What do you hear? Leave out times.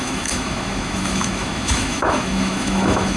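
Protective plastic film being peeled by hand off a crystal touchpad cover: a few small, sharp clicks and faint crackles.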